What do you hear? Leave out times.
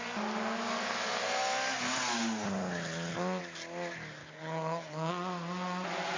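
Hill-climb race cars accelerating hard up a mountain road one after another, their engines revving up through the gears, with pitch climbing and dropping back at each gear change.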